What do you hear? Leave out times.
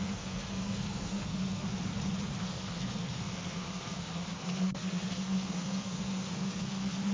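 Steady rain falling, an even hiss of many drops.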